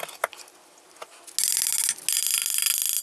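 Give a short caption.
A wooden-handled pick scraping and prying at a Honda VFR800's aluminium radiator, a stream of small metallic scratches and clicks as the bubbled, flaking surface layer over seeping coolant is peeled away.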